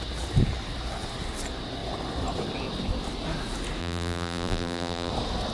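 Body-worn camera microphone picking up handling and movement noise as the wearer hauls a man to his feet, with one low thump about half a second in, over a steady high-pitched hum.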